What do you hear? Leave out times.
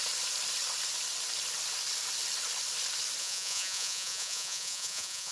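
Cornstarch-coated chicken pieces frying in hot oil in a wok.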